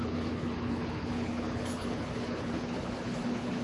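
Steady whir of cooling fans with a low, even hum and a faint steady tone, from a large-format 3D printer standing idle with its heated bed still switched on.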